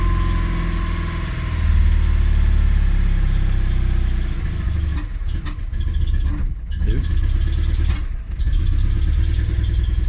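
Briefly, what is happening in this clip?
Invacar Model 70 three-wheeler's air-cooled flat-twin engine running on a fast idle just after a cold start.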